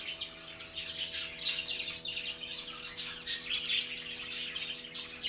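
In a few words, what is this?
finches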